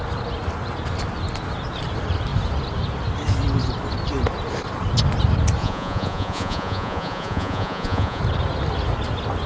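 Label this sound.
wind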